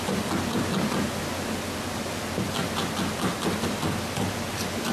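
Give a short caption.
A felting needle stabbing repeatedly into wool pre-felt.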